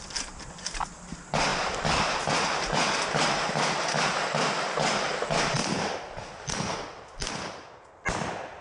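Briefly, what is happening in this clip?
Gunfire.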